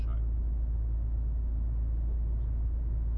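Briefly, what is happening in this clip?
Steady low drone of a MAN truck cab at highway cruising speed, engine and road noise heard from inside.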